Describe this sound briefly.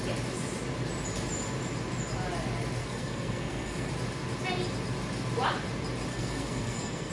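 Steady low hum of a large indoor room, with a few faint clicks.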